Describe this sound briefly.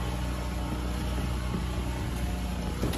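A boat's engine droning steadily under way, with the rush of waves and water along the hull; the drone shifts pitch a couple of times.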